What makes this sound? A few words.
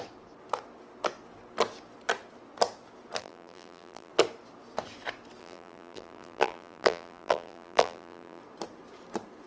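slime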